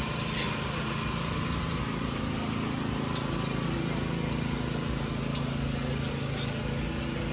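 An engine running steadily at constant speed: an even, low hum that does not change.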